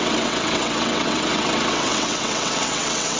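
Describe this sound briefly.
Portable band sawmill running, its band blade cutting lengthwise through a dead black cherry log.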